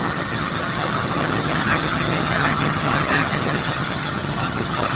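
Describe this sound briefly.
A motorcycle riding at road speed: a steady mix of engine and wind noise, with a man's voice coming through faintly now and then.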